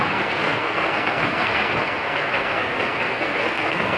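Shallow river water rushing over stones, a steady rush.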